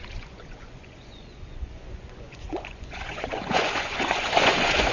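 Tilapia caught in a cast net thrashing and splashing in shallow water as the net is pulled in to the bank. The splashing starts about three seconds in and grows louder.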